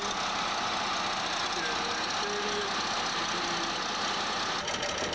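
Crane-hung vibratory pile hammer driving steel sheet piling, a loud steady machine drone with the crane's engine running. A rattle comes in about four and a half seconds in.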